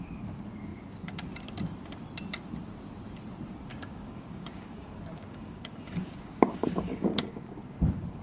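Light metallic clicks and taps from oiling a Mamod MM2 model steam engine: a brass oil can's spout touching the engine's oscillating cylinder, then a quick run of clicks about five and a half to seven seconds in as the cylinder is rocked on its pivot, with a single knock just after.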